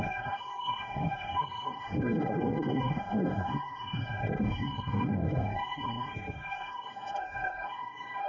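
Dam gantry crane's warning alarm sounding, a two-tone siren that keeps alternating between a higher and a lower pitch, signalling that the crane is operating. Irregular low rumbles come and go under it in the middle.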